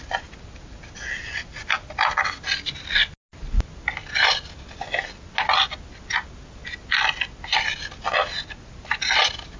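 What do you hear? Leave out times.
A plastic spatula scraping at and breaking up pressed powder eyeshadow in a makeup compact.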